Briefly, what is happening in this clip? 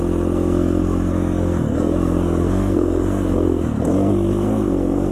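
KTM 450 dirt bike's single-cylinder four-stroke engine running under way, rising and falling over and over with the throttle.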